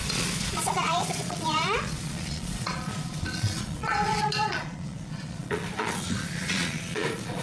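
Wooden spatula stirring and scraping a thin chili paste around an aluminium wok, with sizzling and a few sharp knocks of the spatula against the wok in the second half. A few short, high calls sound in the background.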